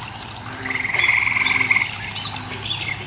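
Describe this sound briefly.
Frogs calling from a pond.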